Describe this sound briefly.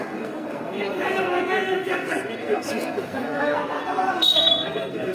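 Many voices chattering and calling out in a large hall.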